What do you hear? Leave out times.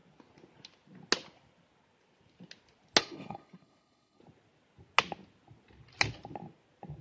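Dry twigs and dead branches snapping underfoot and brush rustling as someone pushes through woodland underbrush to get over a fallen tree: irregular sharp snaps.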